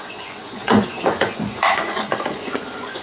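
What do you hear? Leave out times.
Steel bench vise being worked to press a ball bearing into a 3D-printed plastic block.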